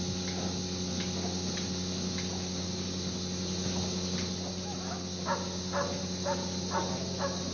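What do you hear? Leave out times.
Gas hissing steadily out through a metal trocar tube from a bloated cow's rumen.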